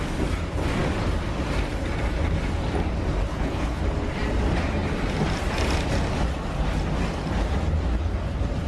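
An old tram running on its rails, heard from inside the car: a steady low rumble of the running gear and wheels.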